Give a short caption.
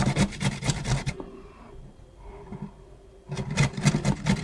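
A carrot grated by hand on a flat stainless-steel grater: quick rasping strokes in two runs.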